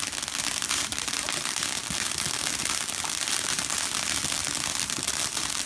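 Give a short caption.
Ground fountain fireworks spraying sparks with a steady, dense crackle.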